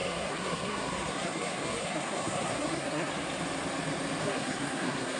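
JCB Fastrac tractor's engine running steadily under load as it pulls a plough, a constant drone with a hiss over it.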